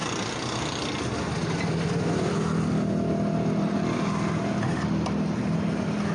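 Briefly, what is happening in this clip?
Road traffic.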